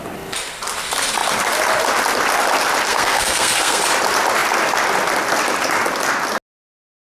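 Applause from a crowd, starting about half a second in and cut off abruptly near the end.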